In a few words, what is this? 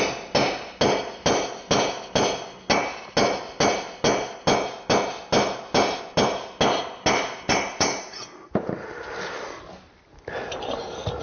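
hammer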